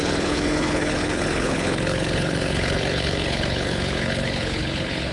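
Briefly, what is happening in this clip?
2020 Audi S6's 2.9-litre V6 running steadily at low revs through its quad-tip sport exhaust, slowly fading as the car pulls away.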